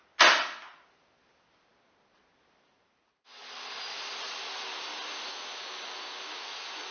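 Two clacks as the table saw's rip fence lock lever is snapped shut, the second loud and sharp with a brief ring. About three and a half seconds in, the DeWalt DWE7491RS table saw's motor starts up and runs steadily.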